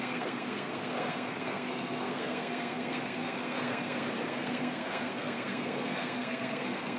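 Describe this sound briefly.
Fire trucks' engines running steadily at the fire scene, a constant low hum under a wash of noise.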